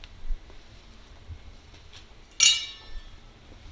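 A piece of steel clinks once with a short bright ring about two and a half seconds in, over a low rumble of handling noise.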